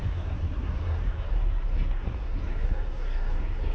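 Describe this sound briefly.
Interior of a double-decker bus on the move, heard from the upper deck: a continuous low engine and road rumble that swells and eases a little as the bus drives on.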